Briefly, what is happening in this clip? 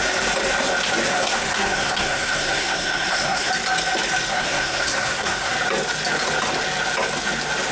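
Wahoo KICKR CORE direct-drive smart trainer's flywheel and the bike's chain and cassette whirring as the rider eases off after a sprint. A steady whine slowly fades as the trainer spins down, with scattered ticks.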